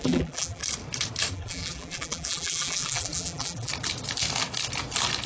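Crinkling and tearing of a Pokémon booster pack's foil wrapper as it is opened, with the cards rustling, in a quick irregular run of crackles, plus a dull thump about a quarter second in.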